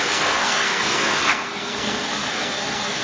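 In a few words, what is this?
hand dryer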